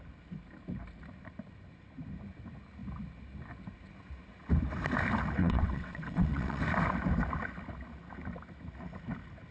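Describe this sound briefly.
Surf breaking and water splashing against a plastic kayak's bow as it pushes out through the breakers.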